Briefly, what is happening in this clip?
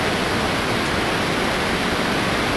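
Niagara Falls: an even, steady rush of falling water.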